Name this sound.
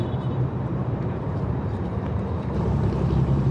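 vehicle engine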